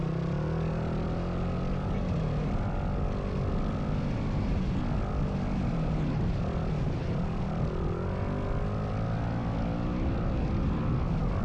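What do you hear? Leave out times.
Kawasaki KX250 dirt bike engine running while being ridden, its pitch rising and falling with the throttle over a steady rush of noise.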